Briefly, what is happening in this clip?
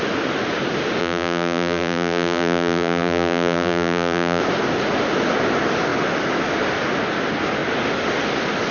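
Ocean surf breaking and washing up a beach: a steady, continuous rush of waves.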